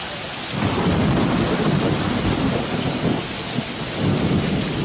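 Steady rainfall hiss; about a second in, a long roll of thunder rumbles in and keeps rolling, swelling and easing.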